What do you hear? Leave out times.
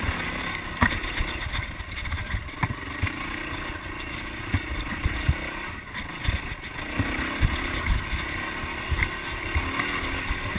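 Yamaha dirt bike engine running on a trail ride, its pitch rising and falling as the throttle opens and closes. Frequent short knocks and rattles come from the bike bouncing over rough ground.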